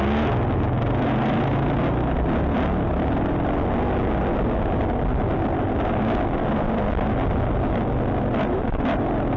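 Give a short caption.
Enduro dirt bike engine running under the rider, very loud and distorted on the on-board camera, the engine note rising and falling as the throttle is worked.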